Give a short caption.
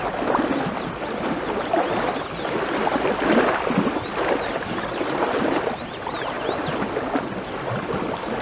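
Lakeshore ambience.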